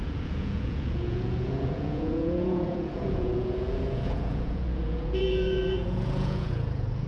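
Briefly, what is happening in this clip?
Road traffic: car engines running and passing in a steady low rumble.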